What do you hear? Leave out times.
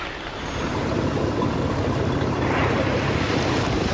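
Wind and sea noise aboard a boat on open water, with a low steady rumble underneath.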